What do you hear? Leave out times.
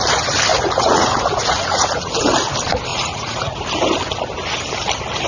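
Footsteps wading through ankle-deep floodwater in flip-flops, a splash with each step at a steady walking pace.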